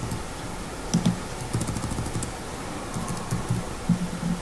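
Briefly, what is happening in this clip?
Irregular clicks and taps of a computer keyboard and mouse.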